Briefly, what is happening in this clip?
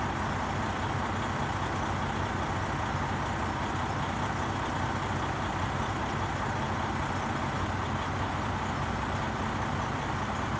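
Heavy truck diesel engine idling, a loud, even drone that cuts in abruptly out of silence and holds steady.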